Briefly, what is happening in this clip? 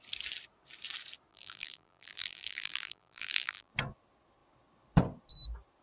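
A metal spatula scraping lipstick out of its tube in about a dozen short, scratchy strokes.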